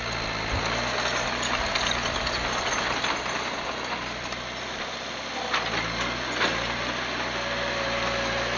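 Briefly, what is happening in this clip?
Diesel engine of a Komatsu D51PX bulldozer running steadily, its engine speed rising and falling several times as it works.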